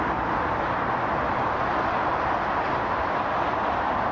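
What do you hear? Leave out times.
Steady motorway traffic: lorries and cars passing at speed, their tyre noise and engines blending into one continuous rush of sound.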